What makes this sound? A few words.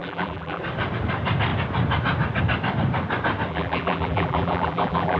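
steam train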